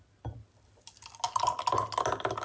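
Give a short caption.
Thick pulpy orange juice pouring from a plastic blender bowl into a glass.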